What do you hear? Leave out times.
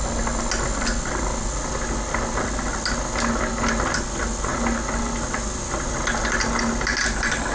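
Small electric motor in the base of a toy tornado lab running at its lowest speed, spinning water in a clear plastic tank.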